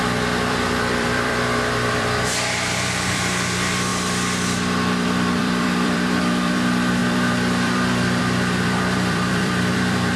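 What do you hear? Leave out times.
CNC milling machine's spindle and end mill cutting 6061 aluminium: a steady machine drone with several steady tones.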